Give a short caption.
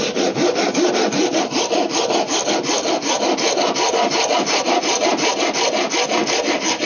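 Hand saw cutting through wood with quick, regular back-and-forth strokes.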